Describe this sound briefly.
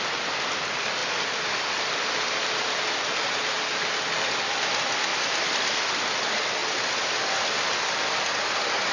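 Model trains running on metal track.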